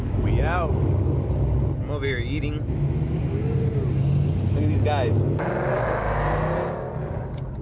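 A car engine's steady low rumble as the car rolls at low speed, with short bits of people's voices over it.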